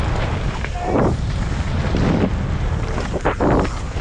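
Wind rushing over the camera microphone as a mountain bike descends at speed, with the tyres rolling over loose dirt. A few knocks from the bike come near the end.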